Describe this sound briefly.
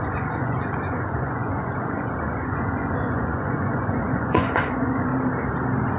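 Steady high-pitched insect drone, cricket or cicada, over a low hum.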